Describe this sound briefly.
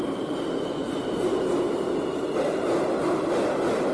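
Madrid Metro 8000-series electric train running, heard from on board: a steady rumble of wheels on rail with a high electric motor whine that comes and goes and shifts in pitch.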